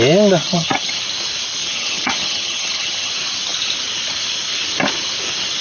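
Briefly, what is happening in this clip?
Sharp chopping strikes, four or five of them at uneven intervals, over the steady, evenly repeated chirping of night insects such as crickets.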